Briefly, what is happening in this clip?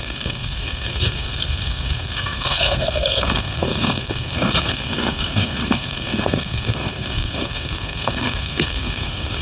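A person eating, with small scattered clicks and taps over a faint steady hiss.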